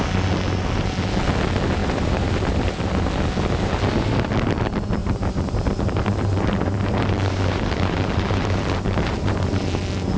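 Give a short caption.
Multirotor drone's motors and propellers running loudly, heard from a camera on the drone itself, the pitch shifting up and down as it climbs and manoeuvres. Wind buffets the microphone at times.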